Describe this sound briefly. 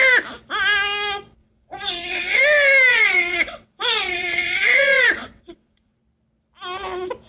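Newborn baby crying.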